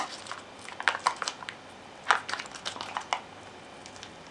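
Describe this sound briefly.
Packaging crinkling and tearing as the sealed lid of a plastic pudding cup is peeled off by hand. It comes in bursts of crackles.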